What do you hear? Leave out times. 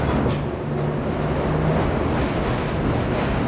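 R32 subway train pulling out of the station.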